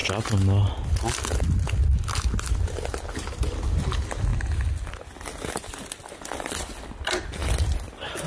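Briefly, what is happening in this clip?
Footsteps crunching over dry pine needles and twigs on a forest floor, with many small snaps and crackles of breaking twigs.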